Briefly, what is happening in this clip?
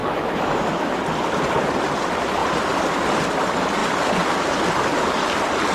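Shallow river rapids rushing steadily over stones.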